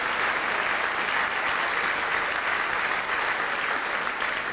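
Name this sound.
audience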